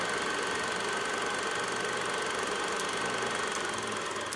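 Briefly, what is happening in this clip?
A machine running steadily, engine-like.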